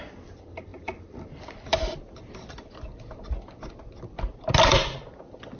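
Small metal clicks and taps of tweezers picking at a tiny roll pin inside a sewing machine's hook drive, with one sharp, louder click a little before five seconds in.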